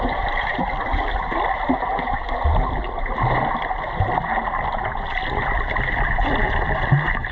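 Water splashing and gurgling over a steady background hum, with scattered low thumps, cutting off abruptly near the end.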